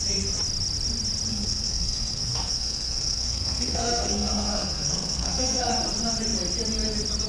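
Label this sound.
whine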